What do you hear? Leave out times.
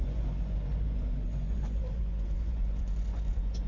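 Semi truck's diesel engine running at low speed while the rig creeps through a parking lot and pulls into a spot, heard from the cab as a loud, steady low drone.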